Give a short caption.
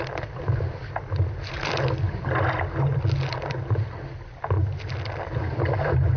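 Choppy sea water splashing and slapping against a surfski's hull in irregular bursts, over a steady low rush, while it is paddled downwind.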